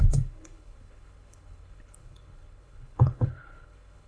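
A few faint computer clicks from a mouse and keyboard while a formula is edited and entered. A brief vocal sound comes about three seconds in.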